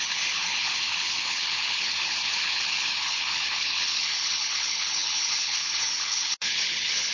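3D-printed belt-driven supercharger running on its test rig: a steady airy hiss from the spinning compressor with a faint low hum beneath. The sound drops out for an instant about six seconds in.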